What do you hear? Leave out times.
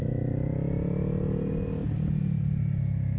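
2020 Kawasaki Ninja 400's 399 cc parallel-twin engine heard from the rider's seat at track speed, its note rising and falling several times as the rider gets on and off the throttle through the corners, over a steady low rush.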